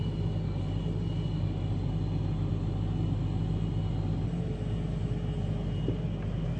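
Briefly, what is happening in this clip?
Log truck's engine running steadily to drive its hydraulic log-loader crane, a constant hum with a thin high whine over it and a few faint knocks.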